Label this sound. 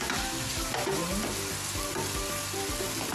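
frying food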